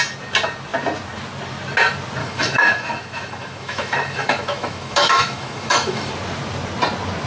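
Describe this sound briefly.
Hammer blows on steel, each with a short metallic ring, struck to shock a seized, heated multi-groove pulley loose from its jackshaft.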